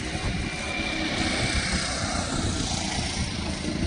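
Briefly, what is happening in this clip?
Road traffic.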